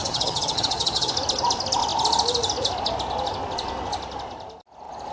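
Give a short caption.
Red-billed wood hoopoe chick begging at the nest hole.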